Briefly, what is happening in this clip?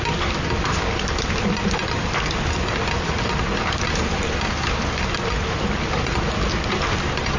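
Light rain on window glass and an empty bucket: irregular tapping drops with a few louder plinks, over a steady low city hum.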